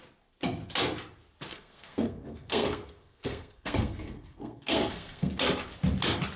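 An irregular series of knocks and thuds, roughly two a second, the loudest right at the start.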